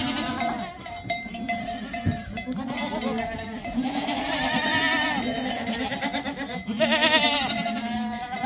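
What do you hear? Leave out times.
Livestock bleating: several long, quavering bleats one after another, overlapping at times.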